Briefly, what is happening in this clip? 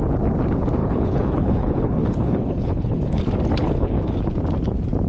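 Wind buffeting the microphone of a rear-facing action camera worn by a rider moving fast downhill on a mountain-bike trail, as a steady, loud rumble. Frequent small clicks and knocks run through it from the bike and gear rattling over the rough dirt track.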